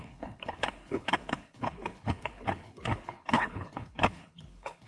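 A rapid, irregular run of clicks and knocks, several a second, as a jack press is worked to push the shaft out of a stand fan's rotor.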